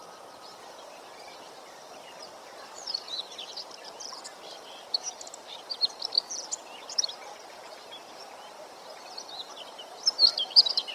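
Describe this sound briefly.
Songbirds singing outdoors.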